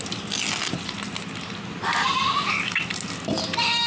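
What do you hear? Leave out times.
Hand squeezing and rubbing the fibrous pulp of a ripe palmyra palm fruit in a steel bowl of water.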